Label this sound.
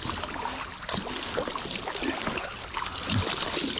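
paddle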